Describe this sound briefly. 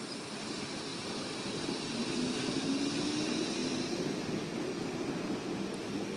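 Steady noise of a passenger train running along the track.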